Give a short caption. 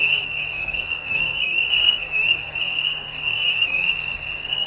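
Chorus of calling frogs: many short rising peeps overlapping in a continuous high-pitched trill, with a low steady hum underneath.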